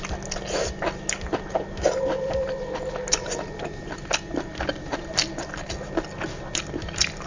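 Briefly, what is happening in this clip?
Close-miked chewing of sea snail meat, with many sharp wet mouth clicks.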